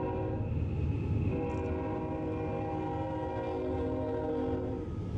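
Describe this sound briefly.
Freight diesel locomotive's air horn sounding a series of blasts, long, long, short, long, the pattern of the grade-crossing signal, over the steady low rumble of the locomotive and the coal train's wheels.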